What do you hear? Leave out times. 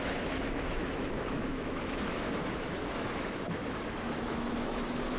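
Surf and spray rushing, with the steady hum of a small Boston Whaler's Yamaha outboard motor as it runs through rough inlet waves.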